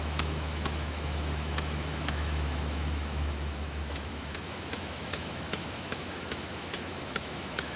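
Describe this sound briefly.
Metal tent pegs being hammered into the ground.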